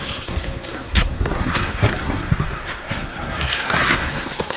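Boots crunching through snow with a step about every second, brushing through snow-covered sagebrush.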